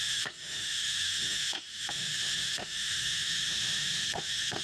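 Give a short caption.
Cleaver chopping garlic on a round wooden chopping board.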